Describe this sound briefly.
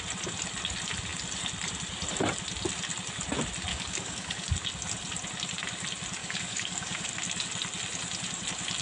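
Chopped tomato and spices sizzling and crackling in oil in a wok on a portable gas stove.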